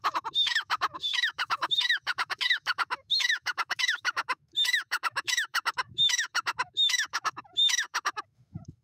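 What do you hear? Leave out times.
Grey francolin calling.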